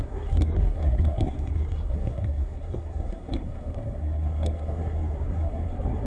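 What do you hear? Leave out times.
Wind rumbling on the microphone of a camera on a moving rider, with scattered ticks and knocks from the ride.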